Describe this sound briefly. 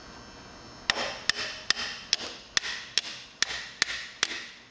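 Hammer blows on metal.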